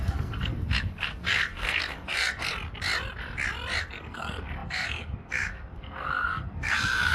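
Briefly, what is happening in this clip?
A flock of gulls calling: many short squawks in quick succession.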